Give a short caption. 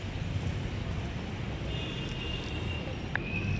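City street traffic rumbling steadily, with wind buffeting the microphone.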